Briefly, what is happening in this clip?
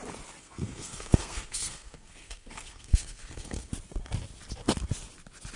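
Handling noise from a smartphone being set up and propped in place, close to its own microphone: scattered knocks and taps with rubbing and rustling in between.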